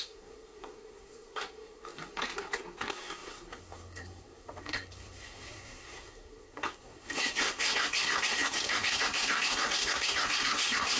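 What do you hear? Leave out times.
Wooden hand plane cutting a rebate along the edge of a board, shaving wood in long passes, with scattered knocks of wood on the bench between the passes.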